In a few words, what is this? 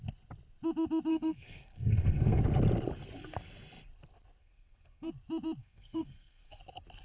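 metal detector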